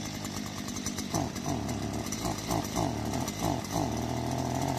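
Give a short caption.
Gas string trimmer engine running soon after a cold start. After a moment of near silence it idles with a few uneven blips of the throttle, settles into a steady higher run.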